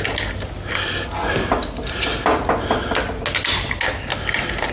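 Scattered light metallic clicks and clinks of a ratchet wrench and hand tools at the front of the engine as the crankshaft is turned by hand to find top dead center on number one cylinder. The sharpest click comes a little past halfway.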